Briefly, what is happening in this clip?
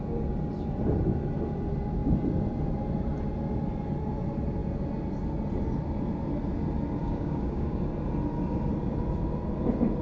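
Inside a Comeng electric suburban train running at speed: a steady rumble of wheels on rail.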